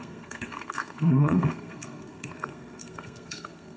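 A person chewing a mouthful of shrimp noodles close to the microphone, with small wet mouth clicks. There is a brief hummed 'mm' about one and a half seconds in.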